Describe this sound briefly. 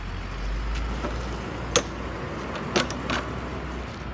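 Alpine stump grinder's small gas engine running hard as its cutting wheel grinds out a stump, a steady noisy rumble.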